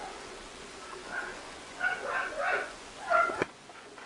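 A dog giving a run of short, high-pitched yelps, about five in the second half, cut off suddenly near the end.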